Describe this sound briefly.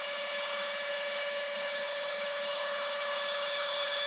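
A CNC mill's spindle runs with a loud, steady high whine as its bit cuts into soft florist's foam.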